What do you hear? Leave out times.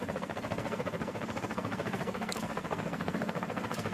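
Steady motor drone with a fast, even pulsing, with a few brief high chirps on top.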